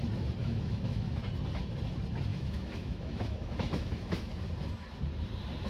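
Jnaneswari Express passenger train running along the track, heard from the coach's open door or window: a steady rumble with the wheels clacking irregularly over rail joints, several clicks a second at times.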